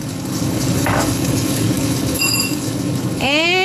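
Tortang talong batter of mashed eggplant and egg sizzling as it fries in oil in a frying pan while it is poured in and pushed about with a spatula, with a couple of light clinks. Near the end comes a short rising voice-like sound.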